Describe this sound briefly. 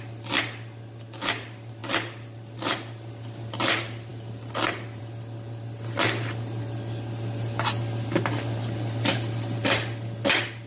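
Chef's knife slicing a red onion on a wooden cutting board.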